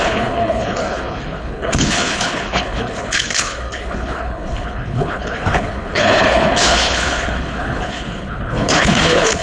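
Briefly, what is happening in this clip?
Airsoft gunfire: scattered sharp cracks, some single and some in quick clusters of two or three.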